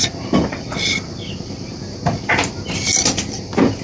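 Several soft, separate knocks and scrapes of a small steel pot against a steel plate as mustard oil is poured into gram flour, with hands working the flour.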